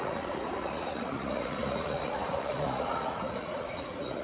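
Cold spark fireworks machine jetting titanium powder: a steady rushing hiss, with a faint high whine running through it.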